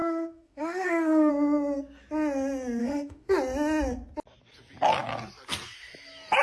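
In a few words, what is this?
dog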